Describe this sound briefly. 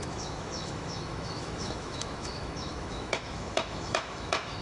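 Hatchet blows hammering wooden stakes into the ground.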